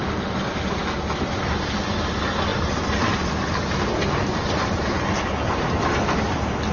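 Inside the cab of a Mercedes Actros lorry driving slowly: a steady engine hum and road noise, with light rattles and knocks from the cab and trailer over rough concrete.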